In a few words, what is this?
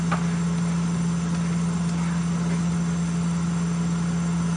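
machine hum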